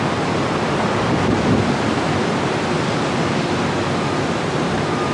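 Steady rushing noise of wind and ocean surf.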